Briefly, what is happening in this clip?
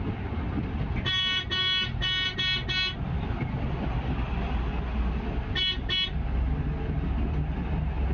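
A coach's horn sounding in about seven bursts of rapid, many-toned beeps, over the steady drone of the diesel engine and road noise heard from inside the cabin.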